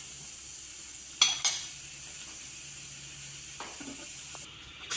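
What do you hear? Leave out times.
Ceramic bowls and dishes knocking and clinking as they are handled and set down on a countertop, a series of sharp knocks over a steady hiss.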